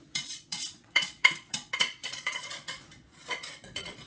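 A metal utensil scraping and knocking against the inside of a stainless steel saucepan as soup is scraped out of it into a blender jar: a quick, uneven run of clinks and scrapes, about three or four a second.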